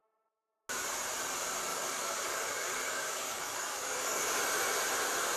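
Hand-held hair dryer blowing a steady rush of air while damp hair is blow-dried. It starts abruptly about half a second in and cuts off suddenly near the end.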